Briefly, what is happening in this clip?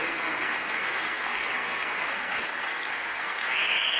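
Audience applauding steadily.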